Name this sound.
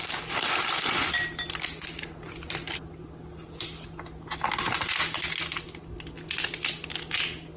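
packaging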